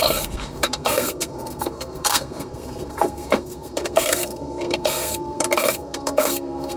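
Irregular knocks and clatter of a white melamine drawer box being handled, then a small cordless drill-driver whirring from about halfway in as the screws holding the drawer rollers are backed out.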